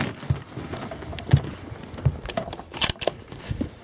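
Irregular rustling and crinkling handling noise with scattered light clicks and knocks, the sharpest a little past two and a half seconds in.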